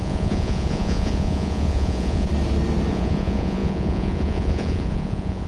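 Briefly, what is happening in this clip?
Interior sound of a Scania L94UB single-deck bus on the move: its rear-mounted 9-litre Scania diesel engine runs steadily under road and tyre noise. Now and then the body gives a short knock or rattle.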